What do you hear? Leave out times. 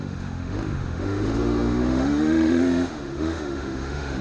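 Dirt bike engine on a trail ride.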